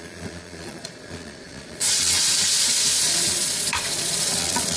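Thick adai batter with chopped banana flower put onto a hot dosa tawa starts sizzling about two seconds in: a sudden hiss that slowly fades, with one light click partway through.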